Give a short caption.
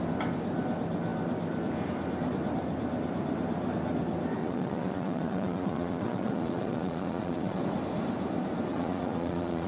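Steady running hum of a Nankai commuter train standing at a station platform with its doors open, its on-board equipment running.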